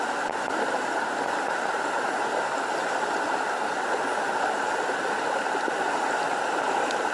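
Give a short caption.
Steady rush of flowing stream water.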